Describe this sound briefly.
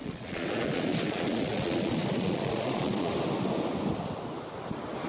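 Ocean surf breaking on a sandy beach.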